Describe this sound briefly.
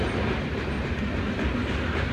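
Freight cars (flatcars, covered hoppers and tank cars) rolling steadily past.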